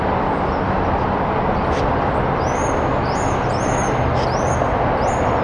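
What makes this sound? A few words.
outdoor ambience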